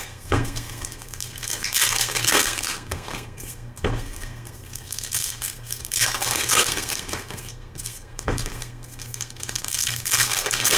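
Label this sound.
card pack wrapper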